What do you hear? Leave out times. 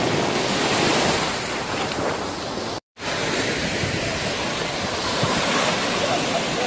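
Small waves breaking and washing up onto a sandy beach, with wind buffeting the microphone.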